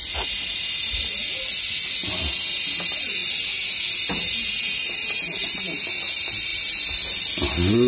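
A steady high-pitched hiss with a man's voice faint and broken underneath.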